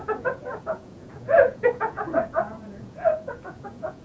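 Laughter: a run of short chuckles that goes on through the whole stretch.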